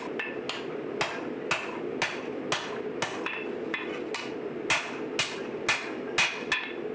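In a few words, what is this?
forging hammer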